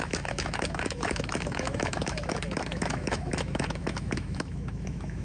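A small group of people clapping, with separate claps heard rather than a dense roar. The applause stops about four and a half seconds in.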